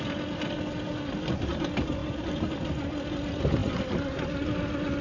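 Homemade barrel car's electric drive motor whining at a steady pitch as it drives off over rough dirt. The frame rattles and knocks over bumps a few times along the way, and the whine stops near the end.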